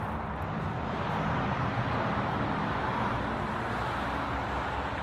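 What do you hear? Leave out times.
A few sharp clicks and knocks.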